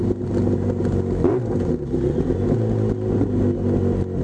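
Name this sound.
motorcycle engine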